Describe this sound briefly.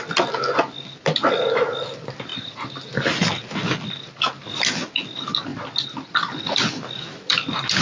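Close-miked mouth sounds of a person eating fish curry by hand: wet chewing and lip smacking, with many short, irregular smacks and clicks.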